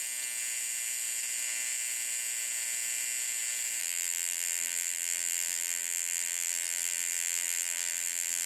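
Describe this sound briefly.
AC TIG welding arc on aluminum at about 148 amps, giving a steady, high electrical buzz as a horizontal fillet weld is run.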